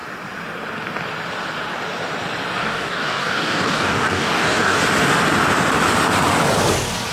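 A Volkswagen SUV drives past on a dirt road. The noise of its tyres and engine grows steadily louder as it approaches, peaks about six seconds in, then drops away sharply as it passes.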